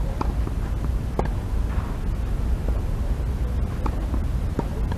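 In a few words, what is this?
tennis court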